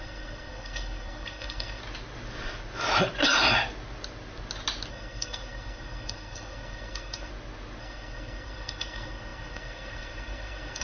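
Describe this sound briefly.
Scattered computer keyboard and mouse clicks over a steady low hum.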